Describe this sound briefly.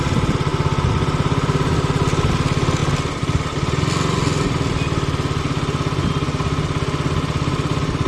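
Motorcycle engine running steadily at an even speed.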